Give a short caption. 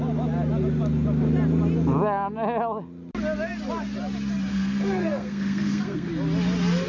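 Nissan Patrol 4x4 engines working at high revs on a steep, rocky off-road climb. The revs surge up and down rapidly and continuously as the tyres scrabble for grip over loose dirt and rock. Spectators' voices are faintly heard.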